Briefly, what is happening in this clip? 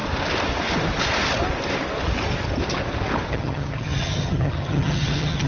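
Wind buffeting the microphone over choppy water, with waves splashing around the dinghy hulls.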